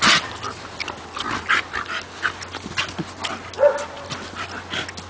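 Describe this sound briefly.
A German Shepherd and a Staffordshire Bull Terrier play-wrestling in a sand pit: irregular scuffling, thumps and scrapes in the sand, with a few short dog sounds.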